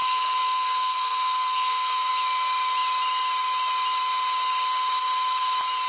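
Die grinder spinning a 2-inch Pferd Victograin Combidisc, rough-grinding a weld on a 1-inch square steel tube corner with a steady high whine.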